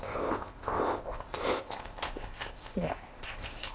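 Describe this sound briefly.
A person eating loudly: repeated bites and chewing of sliced beef and dumplings in spicy chili-oil broth, bite after bite.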